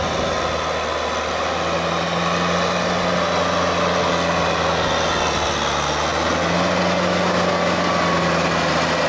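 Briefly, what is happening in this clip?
Kubota M6040SU tractor's diesel engine running under load while pulling a rotary tiller through wet paddy mud.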